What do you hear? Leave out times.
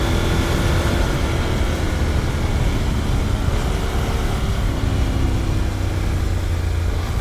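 Honda NC 750X parallel-twin engine under way, its note climbing in long sweeps and dropping back several times as the rider accelerates and changes gear, over a heavy, steady wind rumble on the microphone.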